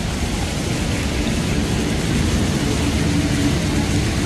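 City street traffic: a steady low rumble of engines and tyres, with one vehicle's engine hum standing out a little from about one and a half seconds in.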